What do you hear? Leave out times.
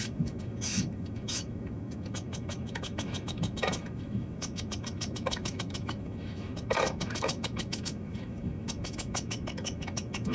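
A hand peeler scraping the skin off a large cucumber in quick, repeated strokes, with a few sharper knocks.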